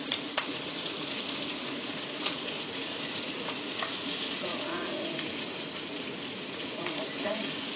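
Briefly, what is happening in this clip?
Whole capelin frying in hot oil in a pan, a steady sizzle.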